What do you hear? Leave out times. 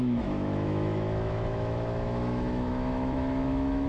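Yamaha XSR125's single-cylinder four-stroke engine pulling through the gears.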